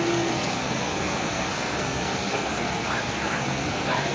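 Ocean surf breaking on a sandy beach, a steady rushing wash of waves.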